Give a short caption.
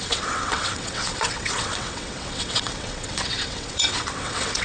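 Stainless steel water bottle and canteen cup clinking and rubbing as they are worked into a fabric pouch.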